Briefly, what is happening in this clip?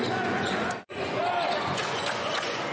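Basketball game sound on an indoor hardwood court: a ball bouncing and sneakers squeaking on the floor.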